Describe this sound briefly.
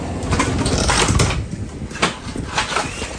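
A mini excavator's demolition grapple breaking into a wooden house frame: a string of sharp wood cracks, creaks and crunching snaps over the machine's low engine rumble.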